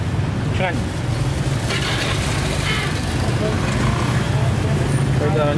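Steady low rumble of road traffic running under the whole stretch.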